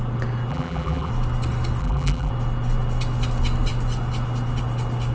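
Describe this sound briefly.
A paintbrush mixing watercolour in a palette, making a run of quick, faint ticks and small scrapes, over a steady low electrical hum.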